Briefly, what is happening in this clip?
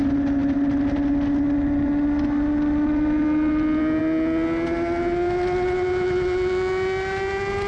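Honda CBR600RR's inline-four engine at high revs under throttle, its pitch climbing slowly as the bike gains speed out of a long corner.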